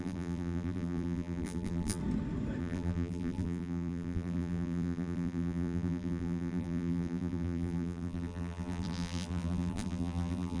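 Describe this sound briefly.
Cabin noise of a Boeing 757-200 taxiing: a steady low rumble of its Pratt & Whitney PW2037 engines and airframe.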